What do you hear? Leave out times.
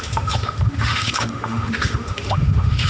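Shallow seawater on a tidal mudflat trickling and splashing, with many short wet clicks and splashes, and bursts of low rumble.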